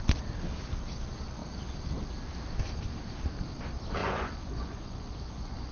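Steady high-pitched insect chirring, with a few short handling knocks and a brief rustle about four seconds in as the quadcopter's onboard camera is moved.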